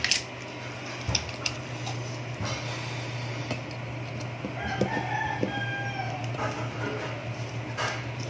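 A rooster crows once, about five seconds in, over a steady low hum. Several small sharp clicks of a screwdriver and metal phone parts being handled come and go, the loudest near the start and near the end.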